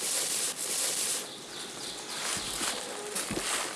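Soft rustling and handling of cloth and fur as a squirrel is held, over a faint woodland background hiss, with a couple of soft bumps in the second half.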